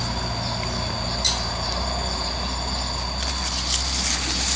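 Steady high-pitched insect chorus, a continuous shrill drone, with a couple of short clicks about a second in and near the end.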